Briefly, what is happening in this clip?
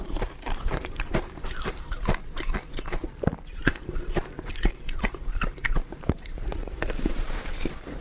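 Close-miked crunching and chewing of a mouthful of shaved ice coated in matcha powder, a dense run of crackling crunches, with the metal spoon scooping ice in the plastic bowl.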